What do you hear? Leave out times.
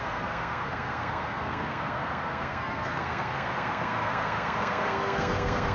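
Road traffic noise.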